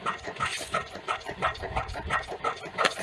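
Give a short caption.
Homemade coal-fired Stirling engine generator running with a fast, even beat. Over it a metal shovel scrapes and clinks now and then as hot coals are pulled out of the firebox onto a tray, drawing the fire to shut the engine down.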